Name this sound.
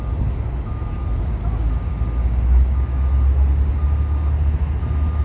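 reversing alarm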